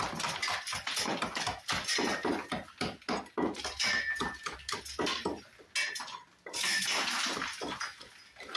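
Small steel brick hammer with a pick end chipping at a soft brick face: rapid, irregular strikes with bits of brick scraping and falling, as a high spot in the recessed brick is trimmed back to an even depth for a brick slip. The strikes pause briefly about five and a half seconds in.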